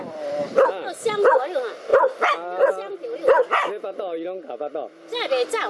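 Dogs barking repeatedly, about two short barks a second, in a standoff with a cobra.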